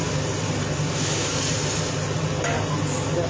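Wooden spoon stirring Venere black rice in a frying pan just moistened with bisque, the liquid sizzling, with a brief stronger hiss about a second in. A sharp knock on the pan about two and a half seconds in, over a steady low hum.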